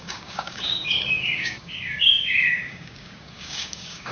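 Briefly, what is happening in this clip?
A kitchen knife slicing through raw chicken skin and flesh on a wooden cutting board.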